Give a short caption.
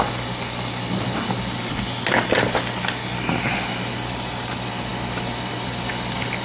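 Scattered clicks and knocks as an iPhone 6 Plus logic board is handled and fixed into metal clip holders on a wooden board.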